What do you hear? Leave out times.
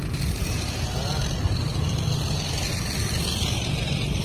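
Cordless battery mini chainsaw, fitted with its larger battery pack, running steadily with the chain spinning as it is worked through weeds and small stems.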